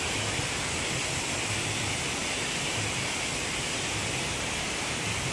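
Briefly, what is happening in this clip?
Steady, even outdoor hiss with no distinct events, unchanging in level throughout.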